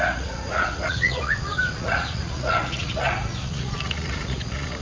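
Birds calling outdoors: a run of short calls about twice a second, with a few quick chirps in the middle, over a steady low hum.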